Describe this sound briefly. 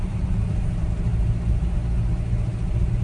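Vehicle engine and road noise heard from inside the cabin while driving, a steady low rumble.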